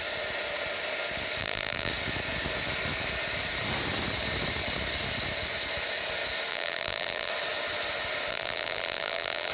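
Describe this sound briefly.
Husqvarna corded electric power cutter's diamond blade running steadily as it grinds a groove through a concrete floor, with a constant high whine.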